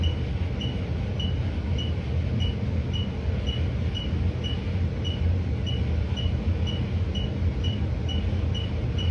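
Steady low hum of room noise, with a faint, high-pitched tick or beep repeating evenly about twice a second.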